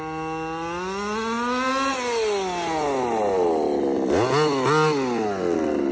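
Small two-stroke petrol engine of a 1/5-scale FG Formula One RC car. It revs up as the car runs in, drops in pitch as it slows, and is blipped twice about four and four and a half seconds in. It then settles into a steady idle.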